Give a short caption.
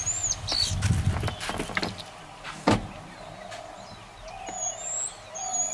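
Birds chirping over and over in short, high calls, mixed with rustling and several sharp knocks.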